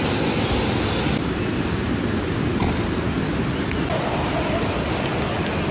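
Steady rushing outdoor background noise, with one sharp knock about two and a half seconds in and a faint click about a second later.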